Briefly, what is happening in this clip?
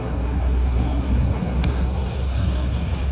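Songbirds chirping in short trills among trees over a steady low rumble.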